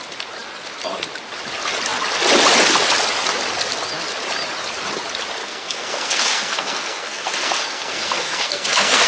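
Several people wading through a river, water splashing and sloshing around their legs, with louder surges of splashing about two and a half seconds in and again near the end.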